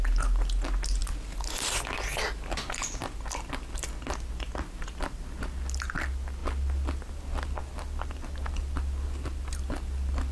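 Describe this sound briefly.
Close-miked eating: bites into a large pink food item and chewing, full of sharp crackling clicks, with louder bursts of crunching a few times.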